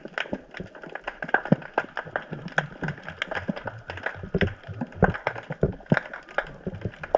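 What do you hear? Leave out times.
Underwater crackling: a dense, irregular run of sharp clicks and pops.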